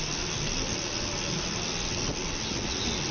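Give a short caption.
Wind buffeting the microphone with tyre rumble from a mountain bike rolling along a paved path.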